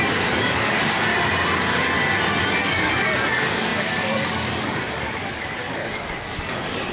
Akihabara Tokyo - In front of Patchinko Hall
Sliding door of patchinko hall opens from time to time and let out patchinko hell.